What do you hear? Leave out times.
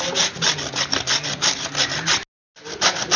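Beetroot being grated on a stainless steel box grater: quick, rhythmic rasping strokes.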